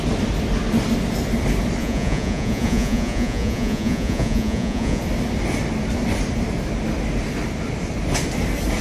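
Freight train of BTPN petroleum tank wagons rolling past at reduced speed: a steady wheel rumble on the rails with a low hum and light clicking of wheels over rail joints. One sharper clank near the end.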